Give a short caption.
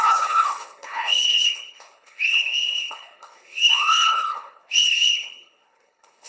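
Spectators whistling loudly: about five shrill whistles that rise and fall in pitch, the first long and lower.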